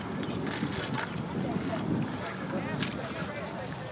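Wind rumbling on the microphone, with faint distant shouts and calls from players and spectators across an open field.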